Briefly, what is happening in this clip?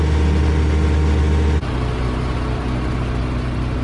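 Waste-collection truck's engine running steadily to drive its hydraulic loader crane.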